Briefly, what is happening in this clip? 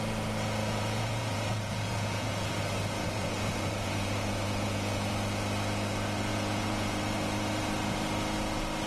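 Turbocharged Nissan SR20DET inline-four in a Mazda Miata running under way, its pitch drifting a little up and down with the revs.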